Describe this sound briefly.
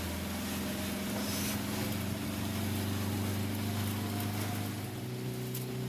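A 4x4's engine running, heard from inside the cabin.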